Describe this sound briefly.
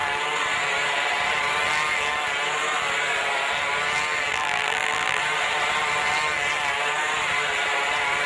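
Two small motorcycles running continuously as they circle the wooden wall of a wall-of-death drum, their engine note rising and falling.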